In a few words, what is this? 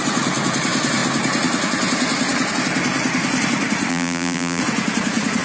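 engine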